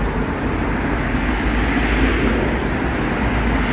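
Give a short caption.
A Cologne Stadtbahn light-rail tram pulls in alongside the platform.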